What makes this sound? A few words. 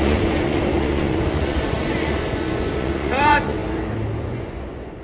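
music recording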